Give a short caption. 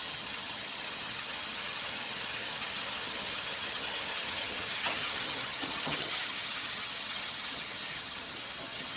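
Ground pork sizzling in a nonstick frying pan, a steady frying hiss, as a spatula stirs and breaks it up.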